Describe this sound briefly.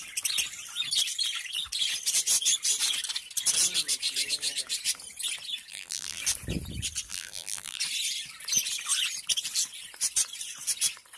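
A flock of budgerigars chattering and chirping continuously, many birds at once in a dense, high-pitched warble. A few dull low thumps break in now and then.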